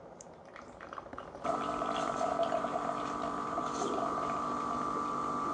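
Ninja PB041ST Pods & Grounds single-serve coffee maker brewing over ice: a faint trickle, then about one and a half seconds in its pump starts and hums steadily as coffee runs into the cup.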